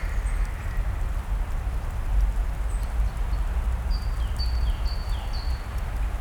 Schloßpark Buch, Berlin - park ambience, late winter afternoon
Schloßpark Buch, park ambience, ducks, tits, woodpecker, traffic
(Sony PCM D50, DPA4060)